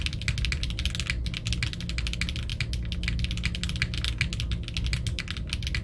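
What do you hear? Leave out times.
Fast, continuous typing on a Unikorn R2.2 custom mechanical keyboard with stock HMX Emo switches, a polypropylene plate and GMK keycaps: a dense stream of rapid key clacks, which the builder calls rounded in tone.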